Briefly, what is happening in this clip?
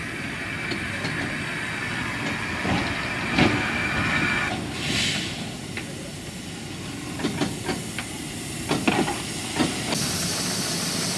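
Narrow-gauge steam tank locomotive hissing steadily as it moves slowly on a turntable, with scattered metallic clanks and knocks.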